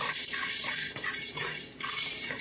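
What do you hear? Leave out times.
A metal spoon or spatula scraping and clinking against a metal cooking vessel in quick, continuous strokes, with a few louder knocks.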